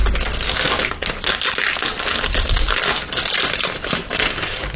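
Flimsy wrapper of a 1990/91 Pro Set football card pack crinkling and tearing as it is pulled open by hand, a rapid string of crackles that dies away near the end.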